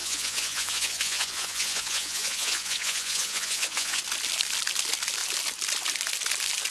Sound effects > Natural elements and explosions
250710 20h27 Esperaza Place de la laïcité - Southern side - Close-up of bottom of fountain - MKE600
Subject : Recording the fountain from Place de la laicité in Esperaza. Here focusing on the bottom of the fountain where the water splats on the sothern side. Sennheiser MKE600 with stock windcover P48, no filter. Weather : Processing : Trimmed in Audacity.